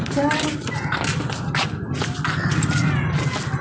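Footsteps of several people walking on a brick-paved lane, sandals and shoes clicking irregularly, with faint voices in the background.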